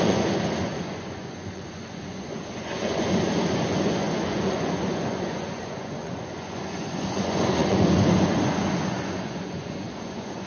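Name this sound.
ocean waves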